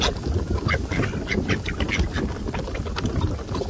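A flock of mallards feeding at close quarters: many quick clicks and taps of bills pecking food off wooden boards, with low duck calls among them.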